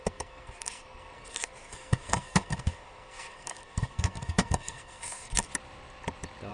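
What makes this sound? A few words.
handling noise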